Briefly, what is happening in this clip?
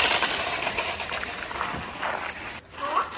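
RACENT 1:16 RC monster truck running across loose sandy dirt.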